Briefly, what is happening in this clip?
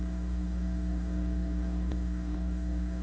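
Steady electrical mains hum with its overtones, and no crowd or game sound.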